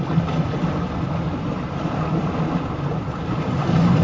Samphire Hoe, Kent, UK - Sea bubbles
This recording was taken when the tide was out, so the light patch you can see in the image was a big pile of chalky white rock, built up (I think) to break the waves and slow down the erosion of the cliffs. For this recording the mics were placed within the pile of rocks, near the surface of the water. Because of the weird spaces in between the rocks it gives the sound a strange 'trapped' quality, mutes the sound of the sea and waves, and the loudest sounds are the bubbles and gurgles as the sea tries to find a way between the rocks.
It was a bright day on land but foggy over the sea, so you can hear a fog horn sounding at intervals of just over a minute.
(zoom H4n internal mics)